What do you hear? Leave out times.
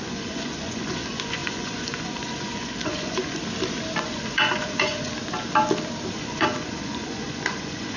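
Sliced onions sizzling in hot oil in a pressure cooker pot while a wooden spatula stirs them.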